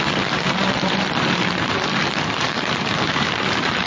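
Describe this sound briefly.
Steady rain falling, with many individual drops ticking close by and a few louder taps.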